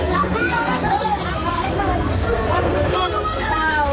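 A crowd of children chattering and calling out all at once, many young voices overlapping.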